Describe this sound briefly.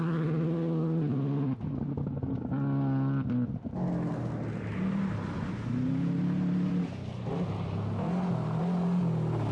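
Rally cars with turbocharged four-cylinder engines driven flat out on a gravel stage, one after another. Each engine climbs in pitch and drops again through quick gear changes, over the noise of tyres on loose gravel.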